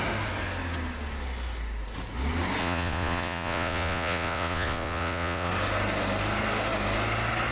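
UAZ Bukhanka van's engine running on the move. It eases off about two seconds in, then picks up again and runs on steadily.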